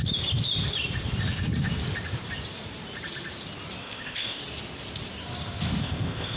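Gusts of wind buffeting the microphone, with small birds giving short high chirps here and there and a single sharp click a little past halfway.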